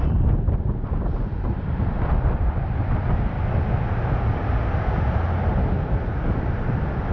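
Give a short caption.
Wind buffeting a roof-mounted camera's microphone over the steady rumble of a vehicle driving on a city road.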